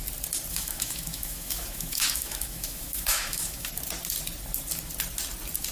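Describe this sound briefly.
Wood fire burning in a fireplace.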